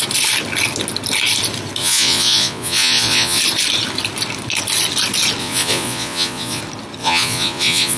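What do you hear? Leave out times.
Scissors cutting through a thin plastic shopping bag.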